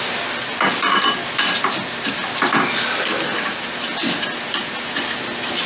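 Irregular metallic clicks and light clinks of ATV rear suspension parts and hardware being handled and fitted by hand during reassembly, with a sharper click right at the start.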